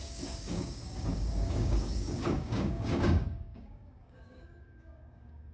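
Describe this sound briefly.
Hankyu train's pneumatic sliding doors closing.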